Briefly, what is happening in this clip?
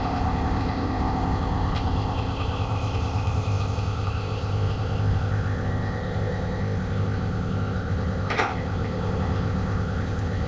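Vintage Lima cable-operated power shovel's engine running steadily as the shovel digs sand.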